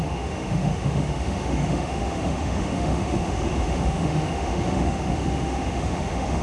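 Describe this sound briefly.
E233-7000 series electric train running at steady speed: a continuous rumble of wheels on rail with a faint steady whine over it, loudness even throughout.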